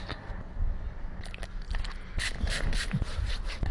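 Clicks and scraping from a small plastic container and its cap being handled, then a quick run of hand pats on a dog's short-haired side near the end.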